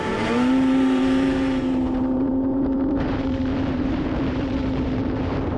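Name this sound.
snowmobile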